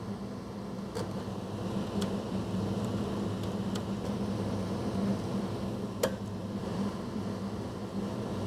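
A steady mechanical hum throughout, with a few short, sharp light clicks from a small torque screwdriver turning screws into the robot's metal panel.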